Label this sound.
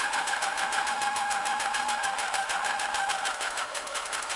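sewing machine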